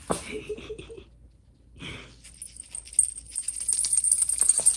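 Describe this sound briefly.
A small bell on a feather wand cat toy jingling in short bursts as the toy is waved and flicked about.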